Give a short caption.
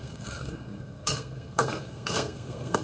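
Prawn crackers (krupuk udang) sizzling as they fry in hot oil in a wok, stirred with a metal slotted spatula that clinks and scrapes against the pan about a dozen times.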